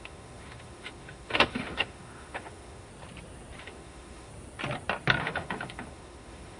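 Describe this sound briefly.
Belongings being handled and set down beside a car: scattered knocks, clicks and rattles.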